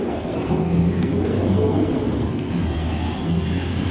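Street traffic: the engines of motor vehicles running close by, a low hum that swells and fades, over steady road noise.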